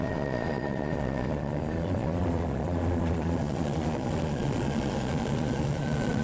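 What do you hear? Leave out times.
Helicopter engine and rotor heard from inside the cabin while it sets down on a grass field: a loud, steady din, with a faint whine that slowly falls in pitch.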